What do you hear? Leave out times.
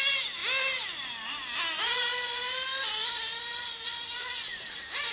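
Kyosho FW-05RR nitro touring car's small glow engine revving hard and backing off, over and over, as it laps the track. The pitch climbs on each straight and drops away into each corner.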